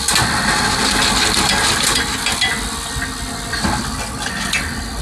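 ATM cash dispenser running, whirring with several sharp clicks as it counts out banknotes and pushes them out through the cash slot.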